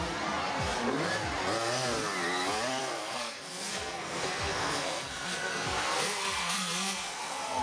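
Motocross dirt bikes revving hard, their engine pitch rising and falling again and again as the riders open and close the throttle and shift on the dirt track, with one bike passing close near the end.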